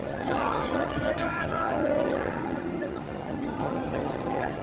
Galerie Marchande Rosalie, Saint-Denis, France - Back of covered market
This recording is one of a series of recording mapping the changing soundscape of Saint-Denis (Recorded with the internal microphones of a Tascam DR-40).
May 2019